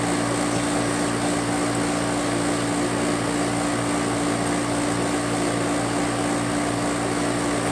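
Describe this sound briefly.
Electric fan running with a steady whirring hum and a constant low drone.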